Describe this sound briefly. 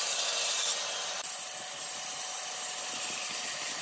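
Bandsaw cutting curves in pine boards: the blade rasps steadily through the wood over the hum of the running saw, and the cutting noise swells and eases several times as pieces are fed through.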